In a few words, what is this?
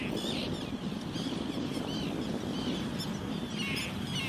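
birds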